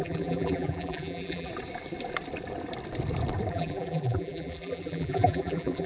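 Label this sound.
scuba breathing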